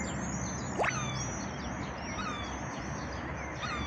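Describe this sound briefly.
Many birds chirping and calling.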